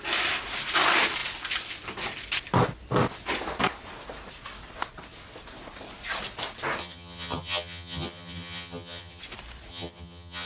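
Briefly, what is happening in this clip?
Irregular knocks, clatter and rustling of a person moving about a room and handling things.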